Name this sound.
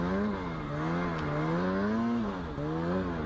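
snowmobile engine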